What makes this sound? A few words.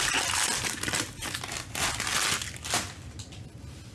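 foil wrapper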